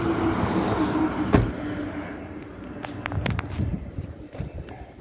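Clicks and knocks of a vehicle hood being unlatched and raised: a sharp knock about one and a half seconds in, then a cluster of clicks around three and a half seconds in. A steady hum runs under the first half.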